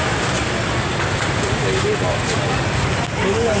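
Steady street traffic noise with a low engine hum, faint voices in the background during the second half, and a couple of light clicks.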